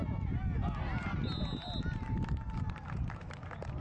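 Spectators shouting and cheering in overlapping voices as a youth football player makes a long run. A short, high whistle blast about one and a half seconds in is typical of a referee blowing the play dead.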